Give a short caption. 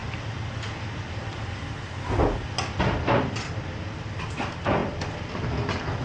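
Steady low rumble of a commercial kitchen's gas range and extraction.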